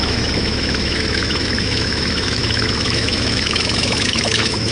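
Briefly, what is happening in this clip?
Steady high-pitched insect drone.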